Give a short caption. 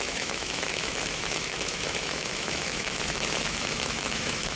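Steady rain falling: an even hiss of drops, with many small separate drop ticks.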